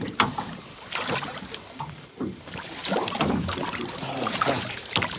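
Water lapping against a small boat's hull, with scattered irregular clicks and knocks of rod and net handling.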